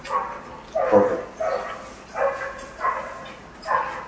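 A dog barking repeatedly, about seven short, high barks, some sliding down in pitch.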